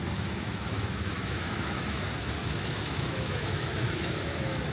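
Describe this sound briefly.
Street ambience: a steady low rumble of road traffic, with indistinct voices in the background.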